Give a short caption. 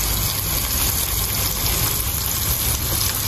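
Sardines shallow-frying in hot oil on a flat iron pan, a steady loud sizzle with bubbling.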